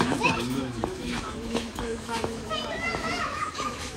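Background chatter of several people, children's voices among them, talking and calling out at a distance, with a few light taps.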